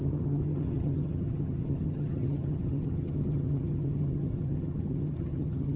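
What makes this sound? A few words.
jet engine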